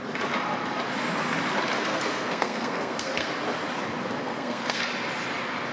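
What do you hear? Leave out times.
Ice hockey play: skates scraping on the ice and several sharp clacks of sticks on the puck, over a steady rink noise.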